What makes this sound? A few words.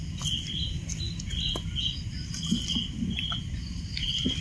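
animal call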